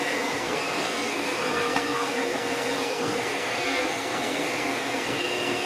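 A steady machine whir, like fans running, with faint steady tones and slowly gliding higher tones. A single sharp click comes near the end.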